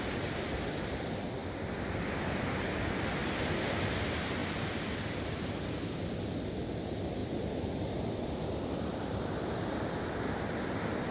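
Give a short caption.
Ocean surf breaking and washing up a sandy beach in a steady continuous rush, with wind buffeting the microphone.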